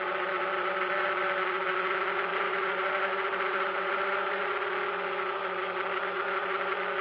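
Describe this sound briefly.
Multirotor drone's electric motors and propellers whining loudly, close to the onboard camera.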